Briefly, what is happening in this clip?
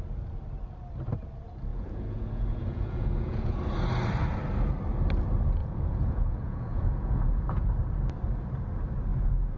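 Car engine and road noise heard from inside the cabin while driving: a steady low rumble.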